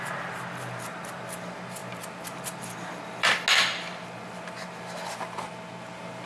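Metal tweezers clicking and ticking lightly as soil is knocked off them, with two sharp clicks in quick succession about three seconds in.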